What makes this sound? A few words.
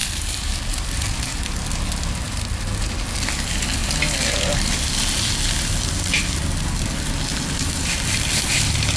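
frying food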